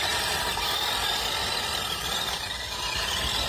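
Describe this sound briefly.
Radio-controlled Axial SCX10 crawler driving through shallow water: the whine of its electric motor and drivetrain mixed with water hissing and splashing around the wheels, swelling in several surges as the throttle is opened.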